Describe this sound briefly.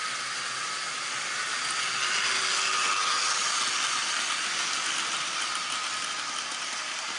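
Model railway train running round the track.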